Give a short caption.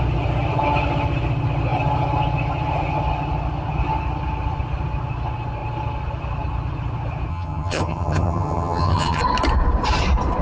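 Metra diesel passenger locomotive running steadily as the train pulls away, its low engine hum fading slowly.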